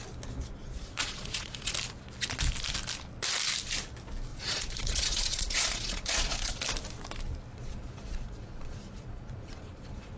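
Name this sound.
card pack wrapper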